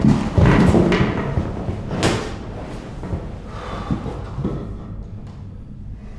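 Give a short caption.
Knocks and rustling as a person shifts and pushes himself up off the floor among a collapsed metal folding chair and a beanbag.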